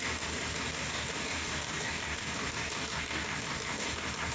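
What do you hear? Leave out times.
Sisma BKF/XL laser bismark chain-making machine running, its mechanism cycling in a fast, even rhythm of mechanical strokes as it forms chain.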